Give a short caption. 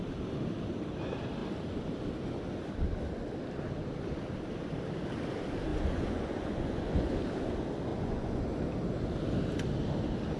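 Sea surf washing and breaking over a rocky shoreline, a steady rushing noise, with wind buffeting the microphone.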